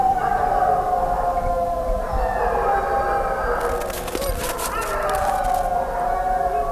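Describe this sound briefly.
A chorus of sled dogs howling, many long, wavering calls overlapping and sliding up and down in pitch.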